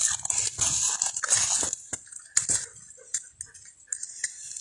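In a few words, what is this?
footsteps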